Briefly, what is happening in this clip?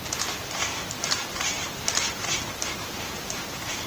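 Pages of a large photo book being turned by hand.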